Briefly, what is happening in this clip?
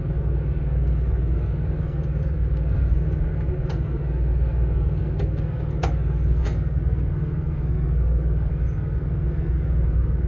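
Amtrak California Zephyr passenger car rolling along the rails, a steady low rumble with a few sharp clicks.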